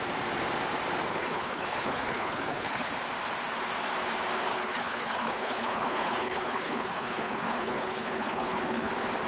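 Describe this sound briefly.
Rubber-tyred Montreal metro trains: an MR-73 pulling out.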